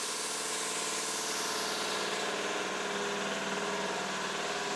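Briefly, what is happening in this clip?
Keihan Railway electric train running at the platform: steel wheels rumbling on the rails under a steady, slowly shifting motor whine.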